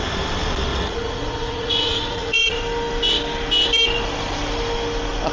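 Vehicle horns honking in traffic: a handful of short, high toots in quick succession between about one and a half and three and a half seconds in, over the steady rumble of engine and road noise.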